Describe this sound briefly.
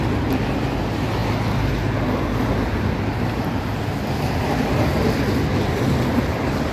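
Steady rushing noise of a rainy street, with rain and traffic hiss on wet roads blending into one wash and no single event standing out.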